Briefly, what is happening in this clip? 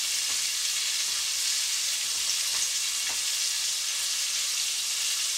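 Chicken strips deep-frying in hot vegetable oil in a Dutch oven, a steady sizzle.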